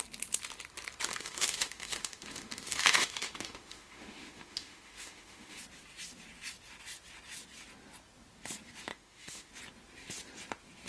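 A deck of board-game cards being handled and thumbed through: dense crinkling rustle with a louder scrape about two and a half seconds in, then sparser light card clicks as the cards are flipped one by one.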